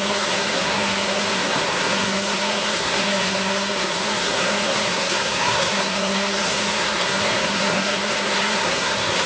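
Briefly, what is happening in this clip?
John Deere 8360R tractor's six-cylinder diesel running steadily under load, driving an Eschlböck Biber 84 wood chipper that is chipping brush and blowing the chips into a trailer. A steady drone.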